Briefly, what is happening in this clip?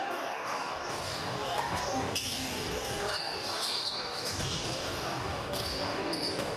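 Indoor futsal match in a large, echoing sports hall: players calling and shouting to each other, with scattered thuds of the ball being kicked and bouncing on the court floor.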